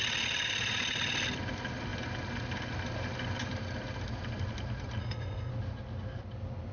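Wood lathe turning a cherry bowl blank, with a gouge cutting the wood in a loud, steady scraping hiss that stops suddenly about a second in as the tool comes off. The lathe's motor hum carries on underneath, with a few faint clicks.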